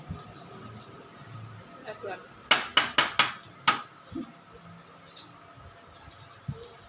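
Balot, a boiled duck egg, knocked against a ceramic plate to crack its shell: five sharp knocks in quick succession, about two and a half seconds in, with a few faint clicks around them.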